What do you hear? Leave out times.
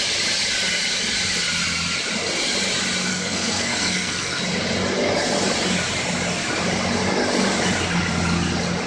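Gas-powered walk-behind road saw cutting pavement: a steady, loud, high grinding whine from the blade over the engine's running.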